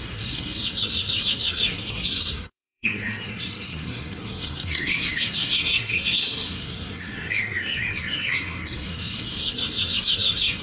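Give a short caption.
A looped recording of birdsong: small birds chirping and singing rapid high trills over a low background hiss.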